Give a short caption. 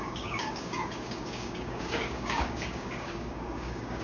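Yorkie puppies faintly whimpering and yipping, with a few short cries.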